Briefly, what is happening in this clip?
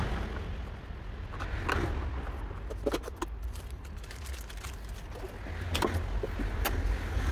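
Clicks and knocks of plastic and metal parts as a new chain is fitted to an electric chainsaw and its side-cover tensioning knob is turned, with a few spells of low rumble.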